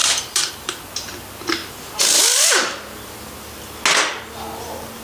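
Pneumatic tool on an air hose: a short, loud burst of hissing air with a whine that rises and falls, amid light metal clicks of tools and one sharp metal clank about four seconds in.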